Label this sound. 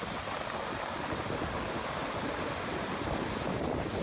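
ocean waves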